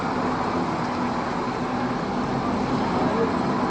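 Diesel engine of a three-axle Mercedes-Benz double-decker coach running steadily at low speed as it turns, a low steady hum under a general wash of traffic noise.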